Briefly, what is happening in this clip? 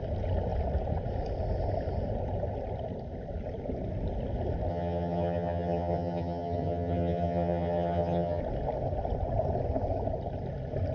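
Steady, muffled underwater rushing and bubbling, with almost no treble, as heard by a camera in a waterproof housing: air bubbles streaming up from a surface-supplied diving helmet.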